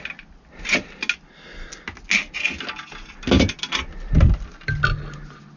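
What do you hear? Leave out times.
Handling noise from an LED light strip and its plug lead.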